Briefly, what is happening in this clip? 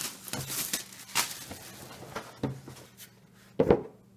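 Plastic shrink wrap crinkling and rustling as it is peeled off a cardboard board-game box, mixed with small clicks and knocks of the box being handled.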